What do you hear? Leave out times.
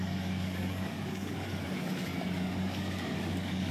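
Kubota DC-70 rice combine harvester's diesel engine running steadily at a constant pitch, with the noise of its harvesting machinery.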